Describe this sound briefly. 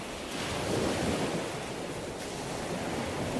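Ocean surf.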